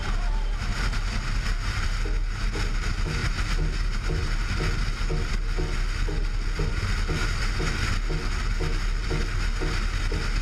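Subaru Impreza cruising at highway speed: a steady low rumble of engine and road noise, with wind rushing over the microphone of a camera mounted on the outside of the car.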